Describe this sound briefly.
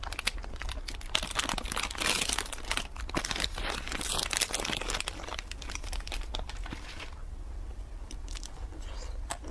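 Close-miked biting, chewing and crunching of ice cream bars, ending on a chocolate-and-nut-coated bar, with many short sharp crunches.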